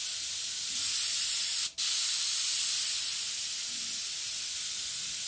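Airbrush spraying a long, slow dagger stroke: a steady hiss of air and paint that breaks off for an instant about two seconds in, then resumes.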